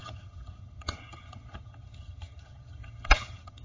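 Plastic Lego pieces clicking and knocking as hands work the walker model, with one sharp, loud click near the end, over a steady low rumble.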